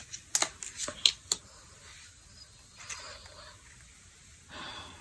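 Oracle cards being handled and swapped by hand: a quick run of light clicks and taps about half a second in, then two soft sliding swishes, one in the middle and one near the end.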